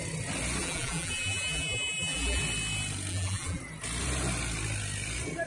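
Mahindra Arjun 605 DI tractor's diesel engine running under heavy load, surging and easing off a few times as it strains to pull a loaded trolley stuck in soft soil.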